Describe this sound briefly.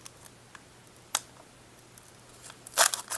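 Trading cards and their wrapping handled by hand.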